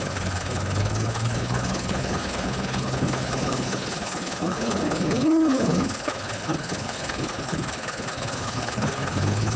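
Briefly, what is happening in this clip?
Diesel engines of a backhoe loader and a dump truck running, the engine note stepping up and down in pitch several times as the backhoe revs while working.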